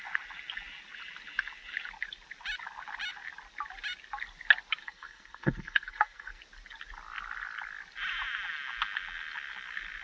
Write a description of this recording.
Hydrophone recording in a pond. Hundreds of tadpoles circling around my underwater mic.